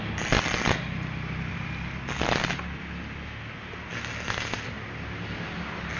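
Electric arc welding on a motorcycle chassis, the arc struck in four short bursts about two seconds apart, over a low steady hum.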